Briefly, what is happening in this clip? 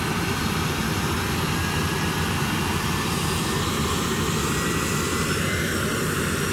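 Business jet's turbofan engines running.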